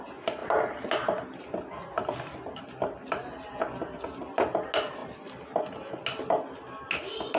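A metal spoon stirring a thick spice paste in a cut-glass bowl: irregular clinks and scrapes of the spoon against the glass, about one or two a second.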